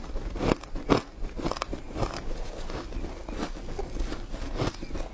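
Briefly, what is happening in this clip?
Shaved ice crunching close up as it is chewed and scooped with a metal spoon: a dense, continuous run of crisp crackles.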